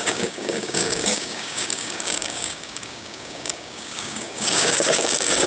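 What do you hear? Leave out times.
Bubble wrap rustling and crinkling as wrapped items are handled.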